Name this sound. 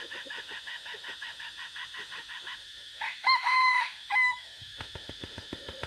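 rooster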